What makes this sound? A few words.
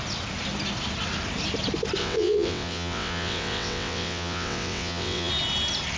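crow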